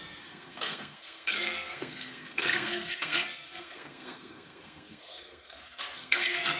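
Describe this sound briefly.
A spatula scrapes and knocks against a non-stick frying pan in several irregular bursts as fried meatballs are turned and pushed through hot oil, over a faint sizzle of frying.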